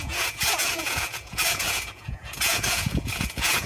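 Trampoline mat flexing under a phone lying on it as someone bounces: repeated rough rubbing and scraping noises with dull thumps, coming irregularly several times a second.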